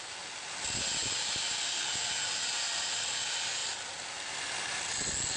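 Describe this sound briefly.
Motor-driven grinding wheel running with a flat steel strip pressed against it, grinding the shoulders off the strip's sides.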